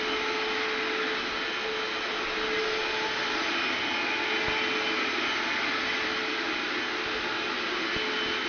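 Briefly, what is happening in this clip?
Hair dryer running continuously, mixed with a vacuum cleaner in the background: a steady rush of air with a constant motor hum, unchanging in level.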